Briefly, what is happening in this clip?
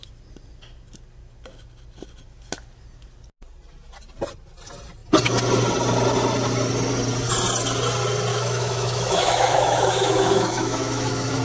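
Drill press running and boring into wood, in short stretches.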